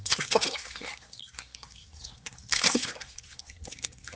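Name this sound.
water splashing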